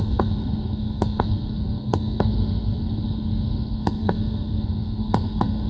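Scroll button of a handheld Konnwei OBD2 scan tool pressed five times at irregular intervals, each press a pair of sharp clicks about a quarter second apart, as press and release. A steady low hum runs underneath.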